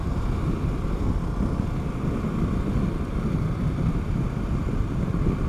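Harley-Davidson Pan America Special's 1252 cc 60-degree V-twin running steadily at highway cruising speed, mixed with heavy wind and road noise on the rider's camera.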